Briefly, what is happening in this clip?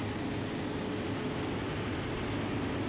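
John Deere 903J feller buncher running steadily as it moves past, its felling head's saw disc spinning, giving a constant mechanical whirr.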